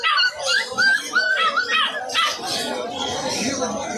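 A puppy whining in a quick series of short, high-pitched yelps during the first half, over the murmur of people talking.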